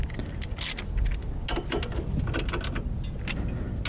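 Scattered light metallic clicks and taps of a 15 mm socket and hand ratchet being handled on a car's front caliper bracket bolts.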